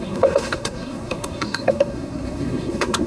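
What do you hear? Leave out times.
A garden hoe scraping and knocking through a peat moss and perlite potting mix in a plastic wheelbarrow.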